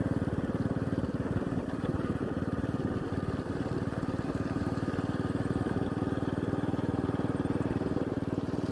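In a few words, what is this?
motorcycle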